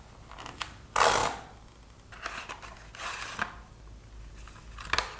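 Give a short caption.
Paper and cardboard packaging of a camera lens protector being handled and opened: two long sliding swishes early on.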